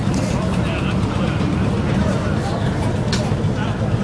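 Steady low rumble of a car's engine and tyres heard from inside the moving car's cabin.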